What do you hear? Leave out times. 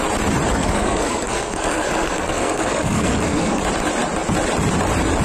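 Kerala temple vedikettu fireworks barrage: aerial shells and crackers bursting in dense, unbroken succession, so that the bangs and crackling run together into one steady, loud din.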